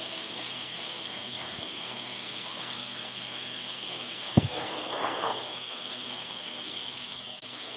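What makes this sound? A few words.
spray gun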